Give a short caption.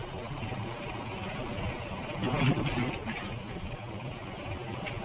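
Automated side-loader refuse truck's arm gripping a plastic wheeled trash cart, lifting and tipping it into the hopper and setting it back down, over the diesel engine running. Several knocks of the cart against the hopper.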